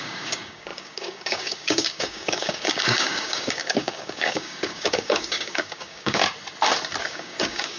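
Plastic shrink wrap crinkling and tearing as a sealed trading card box is unwrapped and opened by hand, with quiet scattered crackles, rustles and light knocks of the box and packs being handled.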